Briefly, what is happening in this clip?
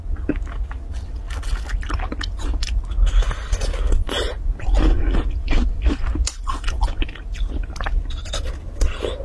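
Close-miked biting and chewing of food taken off a wooden stick: irregular crunchy and wet chewing clicks.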